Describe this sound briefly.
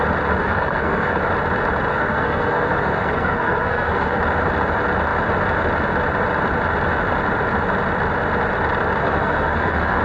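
Polaris Sportsman 570 ATV's single-cylinder engine running steadily while riding along a gravel road, with the rumble of tyres on the gravel mixed in.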